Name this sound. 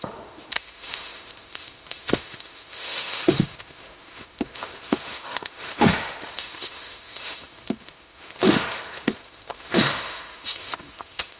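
wood chopping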